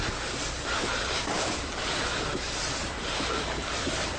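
Boxing sparring in a ring: a few soft thuds from the gloves and feet, about one and a half seconds in and again near the end, over a steady hiss.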